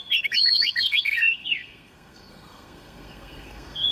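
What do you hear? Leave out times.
Recorded songs of a red-whiskered bulbul and an oriental magpie-robin.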